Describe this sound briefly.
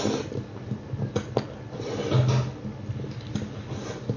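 Eating sounds of someone chewing.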